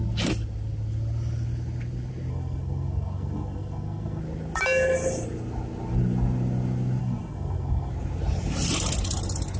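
A car's engine hum and road noise heard from inside the cabin as the car pulls away. There is a sharp click about half a second in and a short, sharp squeak-like sound near the middle. The engine hum grows louder for about a second after the halfway point.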